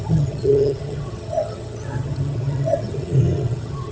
Ghost Barn, Bentonville, Arkansas, USA - Ghost Barn
Sounds emanating from the Ghost Barn at Coler Mountain Bike Preserve captured from the homestead lawn. Leaves rustle overhead.
Benton County, Arkansas, United States, 8 October 2021, 11:05